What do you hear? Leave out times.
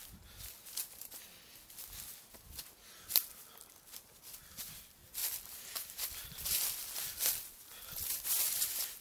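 Footsteps of a person hiking a woodland trail, an irregular run of rustling, crackling steps.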